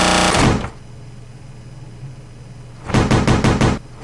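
A short, loud buzzy blast lasting about half a second, then a low hum, then a quick run of about seven knocks in the last second.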